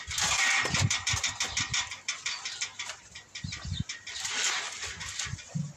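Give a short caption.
Pruning shears snipping grapevine canes: a few sharp, separate clicks.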